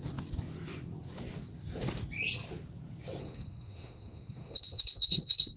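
Minivet ('mantenan') calling: a faint falling note about two seconds in, then near the end a quick, loud run of about six sharp rising notes.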